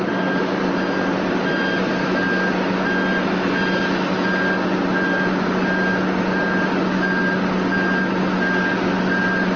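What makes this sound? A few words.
backup alarm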